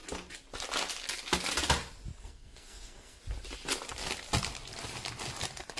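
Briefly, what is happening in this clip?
Plastic snack packets and bags crinkling and rustling as they are handled and packed, with occasional light knocks of items being set down.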